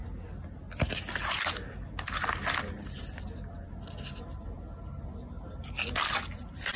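Plastic food pouches crinkling and rustling as they are handled, in short bursts about one and two seconds in and again near the end, with one sharper crackle just before the end.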